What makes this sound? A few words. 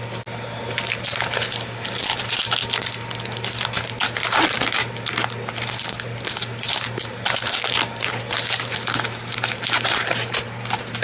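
foil wrapper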